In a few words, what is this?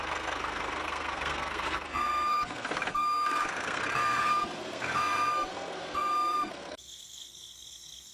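tractor engine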